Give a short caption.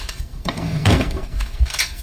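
Sharp clicks and knocks of a nightstand drawer being opened and a handgun being taken out and handled, several separate strikes.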